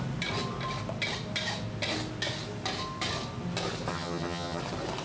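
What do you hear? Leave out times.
Metal spatula stirring and scraping spice paste frying in oil in a metal wok, over a steady sizzle.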